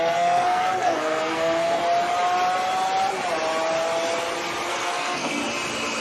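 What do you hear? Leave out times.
Lamborghini Aventador's V12 pulling through the gears under load on a chassis dyno. Its pitch climbs.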